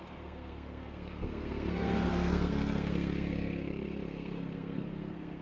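A motor vehicle's engine running on the road, growing louder about one and a half seconds in and then slowly fading.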